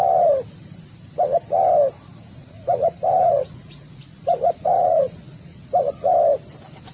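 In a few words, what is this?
dove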